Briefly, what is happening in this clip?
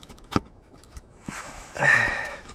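Close handling noise as a camera is set down and adjusted on a gravel drive: a scattering of small clicks and knocks.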